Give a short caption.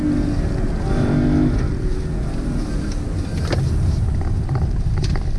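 Lexus LC500's naturally aspirated 5.0-litre V8, heard from inside the cabin as the car accelerates up a winding climb. The engine note rises and falls back repeatedly as the 10-speed automatic shifts and the driver eases off for bends.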